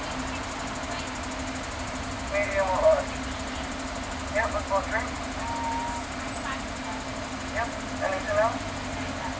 McDonald's, Swaythling, Southampton, UK - 007 Drive Thru
7 January, 21:06